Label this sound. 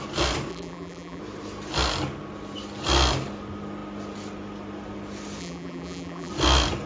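sewing machine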